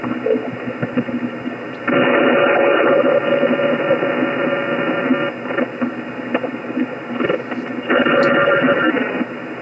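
Shortwave receiver audio on the 15 m amateur band in upper sideband: a steady hiss of band noise broken by three short buzzing bursts, the first and loudest about one and a half seconds in, the others near the end. The uploader suspects the buzz may be electrical interference.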